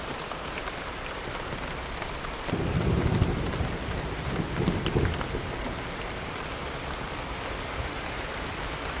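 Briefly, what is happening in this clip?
Steady rain falling.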